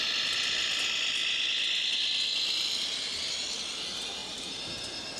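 Radio-controlled Volvo model truck's electric drive whining as it passes, the high whine falling in pitch and fading from about halfway through as it moves away.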